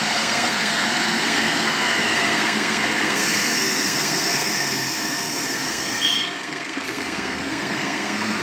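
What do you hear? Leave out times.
Diesel engine of a SYZG wheel loader running under working load as it digs into a soil pile and raises its bucket.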